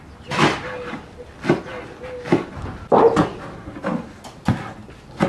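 Steel cleaver chopping young green garlic stalks on a round wooden cutting board: single sharp knocks about once a second, around eight strokes.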